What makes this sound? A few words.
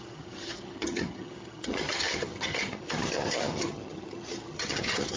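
plastic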